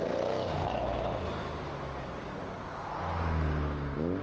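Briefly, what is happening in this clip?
Mercedes-AMG C63 coupé's twin-turbo V8 running as it passes at low speed in traffic.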